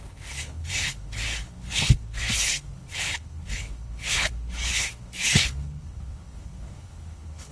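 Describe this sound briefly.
Paintbrush bristles scrubbing gouache across painting cardboard.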